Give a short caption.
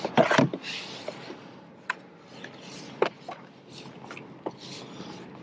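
Gear being handled on a plastic fishing kayak.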